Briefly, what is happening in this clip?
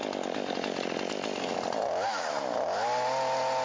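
Two-stroke chainsaw running while cutting saplings and brush. Its engine is revved up and let fall back several times.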